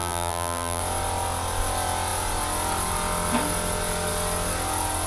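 Air compressor motor running with a steady hum, with a brief knock about two seconds in.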